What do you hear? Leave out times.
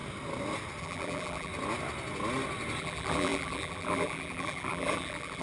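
A pack of motocross bikes idling and revving together, many short throttle blips rising and falling over one another, with a Kawasaki KX125 125cc two-stroke single close by.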